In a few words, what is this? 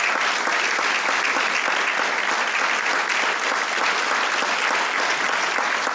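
applause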